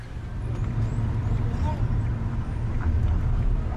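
Car cabin noise: a low engine and road rumble that grows louder as the car moves off and gathers speed.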